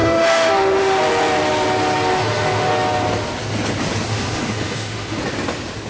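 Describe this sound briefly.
A freight locomotive sounds its air horn as it approaches and passes.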